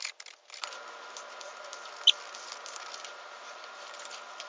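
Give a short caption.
Hot soldering iron tip working stainless steel mesh into melted plastic, heard as faint scattered clicks and small scraping ticks.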